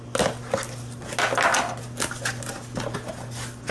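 Kitchen knife slitting the tape along the top of a cardboard box in several scraping strokes, then the cardboard flaps being pulled open, with clicks of cardboard and steel.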